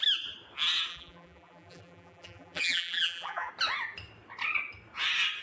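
Indian ringneck parrot squawking and giving short chirpy calls close to the microphone: a quick cluster at first, then, after a pause of about a second and a half, a rapid run of calls.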